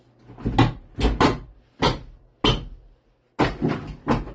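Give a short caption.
Hand hammers striking wooden studs and floorboards during demolition.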